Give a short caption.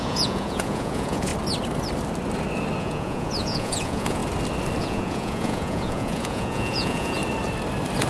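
A flock of house sparrows chirping at a seed feeder.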